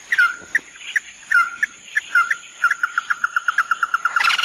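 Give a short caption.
Red-legged crake calling.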